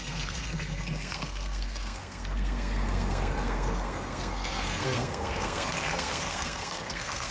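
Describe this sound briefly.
Water from a garden hose pouring into a plastic drum of chicken manure, splashing and churning as the drum fills.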